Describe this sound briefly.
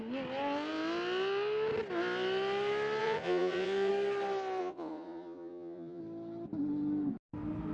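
Porsche 997 GT3 rally car's flat-six revving hard up through the gears.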